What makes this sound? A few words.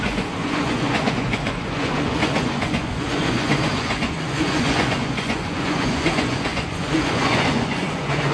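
freight train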